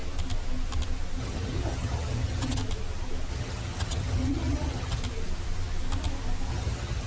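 Computer mouse clicking faintly and irregularly, a dozen or so single clicks, over a low steady room hum.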